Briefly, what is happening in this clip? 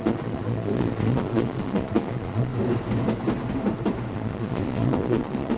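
Electric commuter trains pass over a railway level crossing, their wheels clattering on the rails, while the crossing's warning bell keeps ringing.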